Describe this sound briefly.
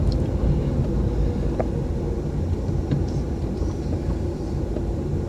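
Car engine and road noise heard from inside the cabin while driving slowly: a steady low rumble.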